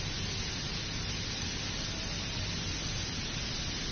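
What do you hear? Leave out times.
Steady, even hiss with no distinct tool clicks or knocks.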